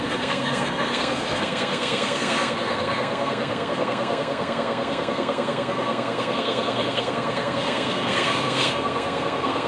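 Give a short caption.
Pressure washer running steadily while spraying water into a car's engine bay: a constant motor hum under the hiss of the spray.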